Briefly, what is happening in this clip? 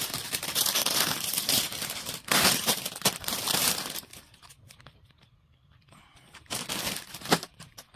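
Crinkling and tearing of a cardboard box and clear plastic parts bags as they are opened and handled. It comes in uneven stretches.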